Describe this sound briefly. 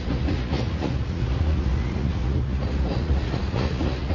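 Double-stack container cars of a Union Pacific intermodal freight train rolling past: a steady rumble of steel wheels on rail with a running clickety-clack of wheel clicks.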